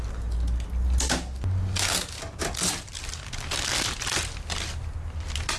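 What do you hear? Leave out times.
Cardboard and plastic packaging being handled as a window air conditioner is unpacked: the box dragged off, plastic wrap crinkling and tape tearing, with scattered knocks and scrapes.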